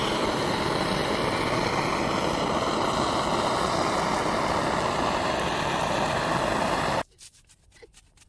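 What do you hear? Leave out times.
Handheld butane canister blowtorch burning with a steady hissing roar as its flame singes the hair off a cow's head.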